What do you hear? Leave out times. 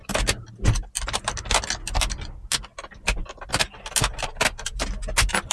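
Small electric precision screwdriver running in three short whirs as it backs out the laptop's bottom-cover screws. A long run of light clicks and rattles follows, from screws and the plastic case being handled.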